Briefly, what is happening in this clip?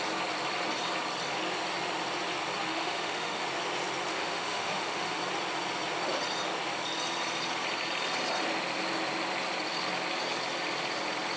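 Bobcat E10z mini excavator running steadily while digging, its engine and hydraulics working the boom and bucket through sandy soil.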